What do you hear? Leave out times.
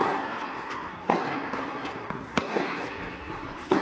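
Tennis ball struck back and forth in a groundstroke rally in an indoor tennis hall.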